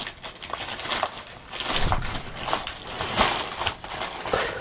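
Plastic postal mailing bag crinkling and rustling as it is pulled open by hand and a Blu-ray case is slid out of it. It is loudest from about two seconds in.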